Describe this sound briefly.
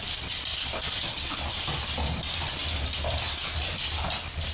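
Claws of Basenji puppies and an adult Basenji clicking and pattering on a laminate floor as they scamper and play, many quick irregular ticks, over a steady low hum.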